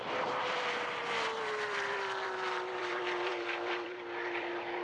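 A sports car passing at very high speed on a top-speed run. Its engine note falls in pitch as it goes by and pulls away, then holds steady, over a loud rush of wind and tyre noise.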